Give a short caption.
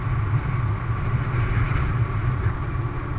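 Steady low rumble of wind buffeting the camera microphone and the knobby fat-bike tyres rolling on asphalt while riding, with a steady mid-pitched hum running through it.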